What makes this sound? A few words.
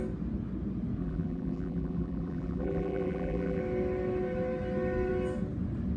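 train horn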